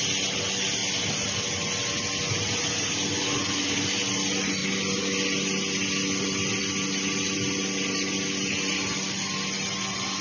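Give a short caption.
V-fold facial tissue production line machinery running: a steady mechanical hum over a constant hiss, with a couple of light clicks.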